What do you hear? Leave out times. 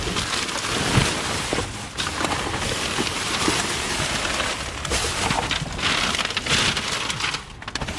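Plastic bags and bubble wrap crinkling and rustling nonstop as rubbish is rummaged through by hand, with cardboard being shifted and a few sharp knocks.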